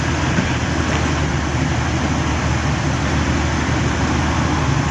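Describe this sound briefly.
Jeep Wrangler TJ's engine running at low, steady revs as it crawls up a loose, rocky trail.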